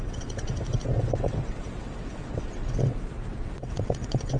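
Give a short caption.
Muffled underwater sound picked up by a submerged camera in river current.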